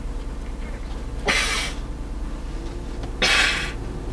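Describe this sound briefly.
A person coughing inside a car.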